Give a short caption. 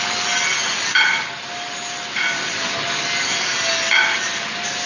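Hand-held electric power cutter running, its wheel grinding through metal railing tube in several long cutting passes with a harsh, hissing rasp over a steady motor whine.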